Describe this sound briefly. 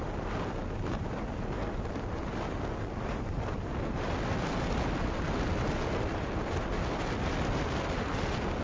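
Wind rushing over the microphone of a moving motorbike: a loud, steady roar of wind noise with no letup.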